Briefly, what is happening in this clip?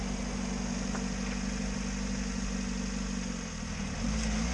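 Lada Niva's engine running on LPG while the car crawls off-road over mounds, its pitch shifting slightly as the throttle changes.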